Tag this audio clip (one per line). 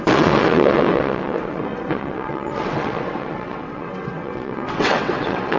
ambiance
ambience
ambient
atmo
atmos
atmosphere
background
background-sound
bells
church
field-recording
fireworks
midnight
new-years-eve
outdoor
outdoors
people
ringing
soundscape